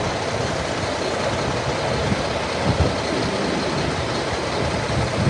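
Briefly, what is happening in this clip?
Heavy garbage trucks' diesel engines running: a Mack roll-off truck and a front-loader garbage truck, a steady engine din with a few light knocks.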